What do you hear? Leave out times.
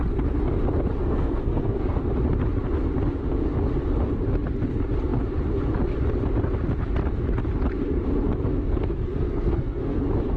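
Wind buffeting the microphone of a camera riding on a racing bicycle at race speed: a loud, steady low-pitched rush with no breaks.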